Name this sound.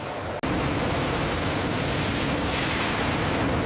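hiss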